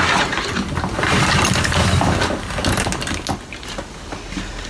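An AP Inspiration XPD rebreather being turned round on a table by hand: scraping and rustling of the unit and its hoses, with light metallic clinks and knocks from its clips and fittings. The handling settles about three and a half seconds in.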